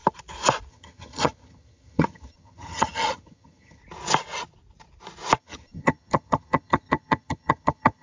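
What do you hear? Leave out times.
A heavy cleaver chopping garlic, carrot and ginger on a wooden board.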